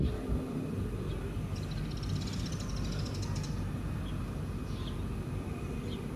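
Outdoor ambience with a steady low rumble, with small birds giving short, scattered chirps and a rapid high chatter in the middle. A single sharp knock comes just after the start.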